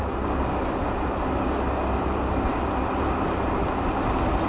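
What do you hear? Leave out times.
Sanriku Railway diesel railcar, its engine idling with a steady low rumble.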